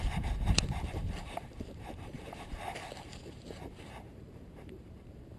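A dog's footsteps on dirt and dry leaves, with the collar-mounted camera rubbing and scraping against the dog, and a sharp click about a second in. The rustling slowly dies away, staying faint after about four seconds.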